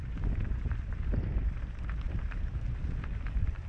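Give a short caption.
Wind buffeting the microphone of a camera on a moving mountain bike, over the rumble of knobby tyres rolling on a loose gravel track, with scattered rattles and knocks as the bike jolts over stones.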